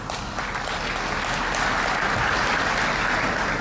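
Audience applauding: many hands clapping together in an even patter that swells a little over the first couple of seconds and then holds steady.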